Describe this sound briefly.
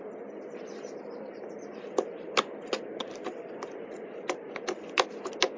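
Slime being pressed and kneaded by hand: irregular sharp sticky clicks and small pops over a faint steady hiss.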